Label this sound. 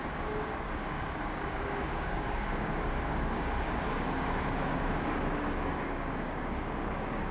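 bus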